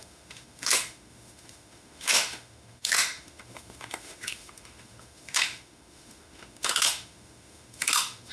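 Clear slime being pressed and folded by hand, giving six sharp pops at irregular intervals as air trapped in it bursts.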